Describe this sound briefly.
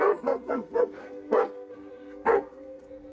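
Golden retriever barking.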